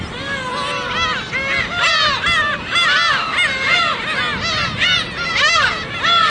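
A colony of black-tailed gulls calling: a dense chorus of many overlapping cat-like mewing calls, each rising and falling in pitch.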